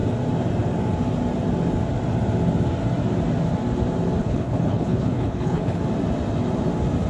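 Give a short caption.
Self-propelled feed mixer wagon running steadily, its diesel engine and front loading cutter working as it takes in straw from a bale stack.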